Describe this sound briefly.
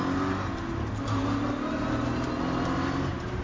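Triumph TR7 race car's engine heard from on board under hard acceleration.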